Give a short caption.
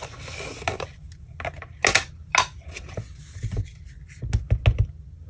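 Light plastic clicks and taps from handling a Distress Oxide ink pad and a small acrylic-block rubber stamp on a craft table as the stamp is inked.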